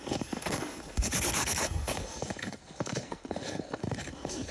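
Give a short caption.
Footsteps in fresh snow at a walking pace, an uneven run of soft crunches.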